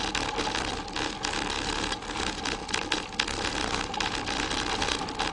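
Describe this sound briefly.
Bicycle rolling over a bumpy dirt forest track: a steady rumble and rattle of tyres and the shaking bike-mounted camera, broken by many small knocks from the bumps.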